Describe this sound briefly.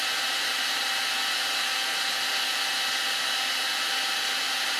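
Electric heat gun (paint stripper gun) running steadily, blowing hot air with a steady rushing hiss and a faint whine from its fan motor.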